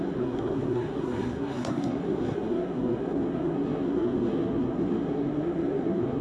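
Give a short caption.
Steady machine hum made of several low, even tones.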